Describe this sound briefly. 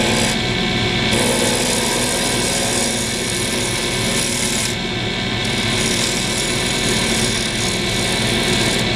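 Wood lathe running while a hand-held turning tool cuts pen blanks spinning on a mandrel.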